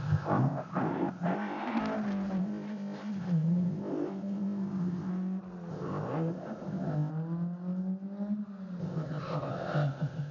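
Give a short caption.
Drift cars' engines revving up and down over and over as they slide, with tyre squeal during the drifts.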